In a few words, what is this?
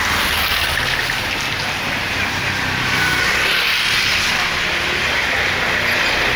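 vehicle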